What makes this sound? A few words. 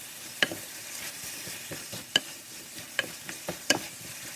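frying food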